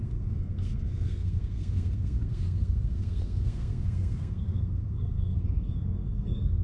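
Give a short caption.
Steady low outdoor rumble.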